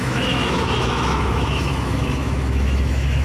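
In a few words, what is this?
car engine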